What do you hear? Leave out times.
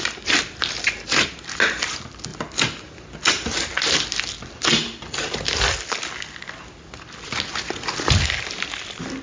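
Hands squeezing and stretching a large mass of sticky slime studded with small beads, giving runs of wet crackling, popping and tearing sounds.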